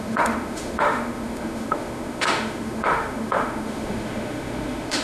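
Chef's knife slicing tomato on a cutting board, the blade knocking the board about seven times at uneven intervals.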